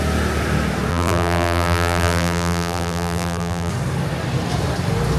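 A motor vehicle engine running close by, a steady low hum that drops back about two seconds in and swells again near the end, over street traffic noise.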